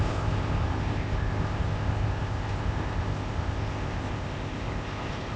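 Intermodal container freight train passing on the near track: a steady low rumble of the wagons' wheels rolling on the rails, with the Class 66 diesel locomotive at its head pulling away.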